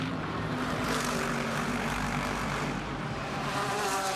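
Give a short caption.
Race car engines running hard at speed as cars pass one after another. The engine note rises and falls with throttle and gear changes, swelling louder several times.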